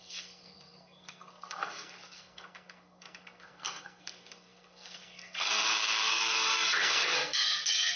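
Kobalt battery-powered toy reciprocating saw cutting a toy wooden block, a loud buzzing whir. It starts about five and a half seconds in after a few light handling knocks, drops off briefly, then runs again near the end.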